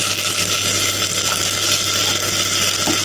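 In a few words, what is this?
sizzling food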